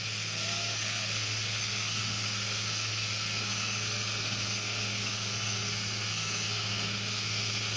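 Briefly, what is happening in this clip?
Boat engines running steadily under way, a constant low drone, with the rush of water and wind over it.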